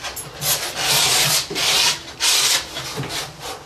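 Palette knife scraping and smoothing oil paint across a canvas: about five rasping strokes of varying length, the longest about half a second.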